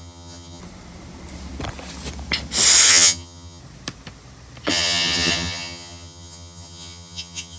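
Two short breathy bursts close to the microphone, a louder one about two and a half seconds in and another about four and a half seconds in, over faint clicks and a low handling rumble.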